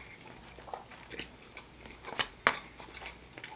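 Close-miked chewing and wet mouth sounds of a person eating a mouthful of lamb gyro meat and rice, with scattered small clicks and two sharper clicks a fraction of a second apart about two and a half seconds in.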